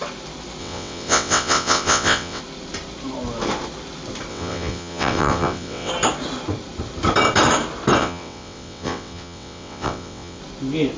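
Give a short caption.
Diced chicken sizzling steadily in a frying pan on an electric stove.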